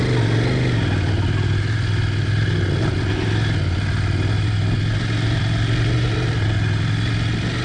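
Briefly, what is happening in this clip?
Off-road vehicle engine running steadily under load on a trail.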